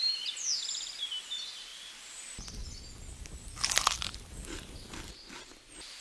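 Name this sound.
fire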